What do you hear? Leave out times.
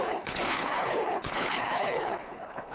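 Seven shots from a SIG P365 9 mm pistol.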